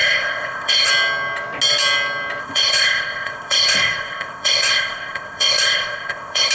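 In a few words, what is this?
crossing bell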